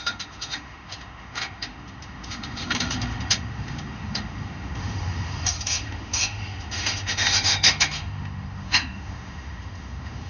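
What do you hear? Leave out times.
Steel exhaust U-bolt clamp and hanger being fitted by hand around an exhaust pipe: irregular clinks and rattles of loose metal parts, with nuts started on the threads.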